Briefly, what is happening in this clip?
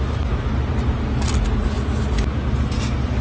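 Steady low rumble of background noise.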